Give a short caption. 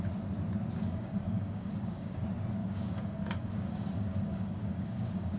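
Steady low machine hum.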